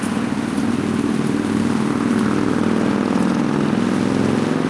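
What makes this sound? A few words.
engine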